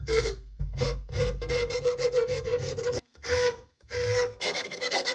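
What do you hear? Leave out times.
A handsaw cutting through a wooden axe handle held in a vise, in steady strokes.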